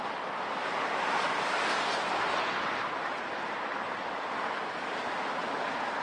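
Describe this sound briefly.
Jet noise of a climbing Airbus A330-243's two Rolls-Royce Trent 700 turbofans at departure thrust: a steady broad rush that swells and eases gently.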